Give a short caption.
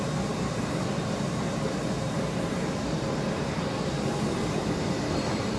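Large Stanley sliding-gap engine lathe running with its big faceplate chuck spinning: a steady mechanical hum with a few faint steady tones over it.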